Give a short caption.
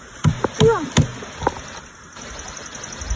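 A quiet pause holding a few short, soft knocks and a brief vocal sound.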